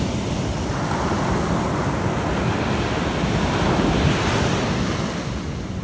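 Sea surf washing on a sandy beach, with wind buffeting the microphone; the rush of water swells to its loudest about three and a half to four and a half seconds in, then eases.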